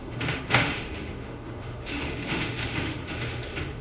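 A round glass disc set down on an expanded-metal wire rack: one sharp clink about three-quarters of a second in, then lighter clicks and scraping as the glass is shifted on the metal mesh.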